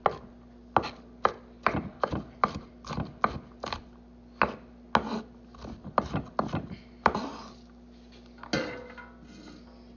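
Kitchen knife chopping garlic cloves on a wooden cutting board: sharp, uneven knocks about two a second that stop about seven seconds in, followed by a brief scrape near the end.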